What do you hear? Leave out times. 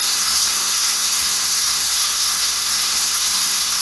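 Compressed air hissing steadily out of the valve stem of a 2011 Chevrolet Volt's left rear tire, let out to drop the pressure so the TPMS sensor registers during a relearn. The hiss starts suddenly and does not let up.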